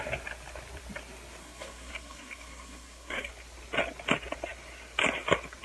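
Mostly quiet, with a few faint snips and crinkles from scissors cutting open a small plastic package, starting about three seconds in.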